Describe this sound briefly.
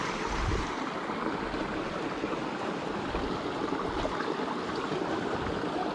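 Shallow mountain stream running over rocks, a steady rush of water, with a few low bumps.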